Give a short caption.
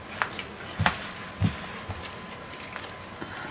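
A dog chewing and biting pieces of beef.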